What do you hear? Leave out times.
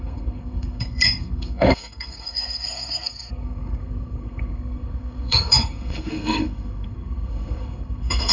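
A metal spoon clinking and scraping against a ceramic bowl, in scattered sharp knocks, as sauce is measured and tuna and avocado are mixed.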